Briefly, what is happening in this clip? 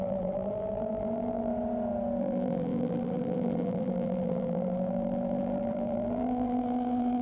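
Brushless motors of a 5-inch FPV quadcopter (EMAX ECO II 2306 1900KV on 4S, three-blade props), heard from the onboard camera as a steady multi-tone whine. Its pitch wavers with the throttle.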